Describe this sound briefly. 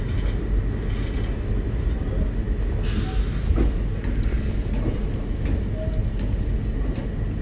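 Passenger train pulling slowly out of a station, heard from an open coach door: a steady low rumble of the moving coaches with scattered sharp clanks of wheels over rail joints.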